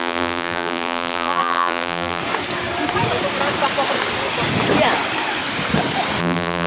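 Busy beach ambience: other people's voices over a steady hiss of wind and gentle surf, with two short high calls about half a second and a second in.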